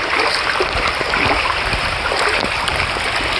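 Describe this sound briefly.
Shallow creek running over a gravel bed in a steady babble, with scattered small clicks and splashes.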